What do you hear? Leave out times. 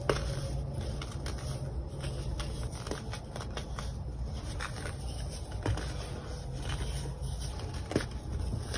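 Hands crushing and crumbling pressed chunks of baking soda: faint soft crunching and crackling, with a few sharper snaps now and then.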